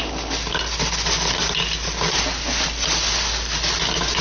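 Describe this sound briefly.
Whole hazelnuts poured from a crinkling plastic bag into the plastic bowl of a mini food chopper, rattling and clicking against the bowl and each other in an irregular stream of small taps.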